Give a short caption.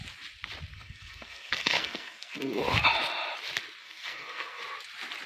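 Oil palm fronds rustling as they are pushed aside.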